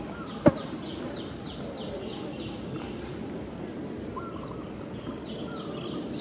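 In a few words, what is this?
ambience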